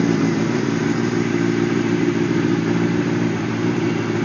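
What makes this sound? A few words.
motorcycle engine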